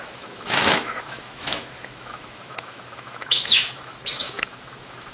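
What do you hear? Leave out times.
Green-cheeked conure giving a few short chitters.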